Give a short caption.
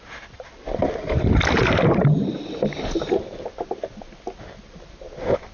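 Recorded underwater.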